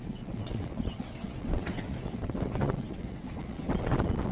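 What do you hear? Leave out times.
Loaded freight wagons of an engineering train rolling past at low speed, ballast hoppers giving way to open box wagons, over a steady rumble. The wheels clack sharply over the rail joints, often in quick pairs.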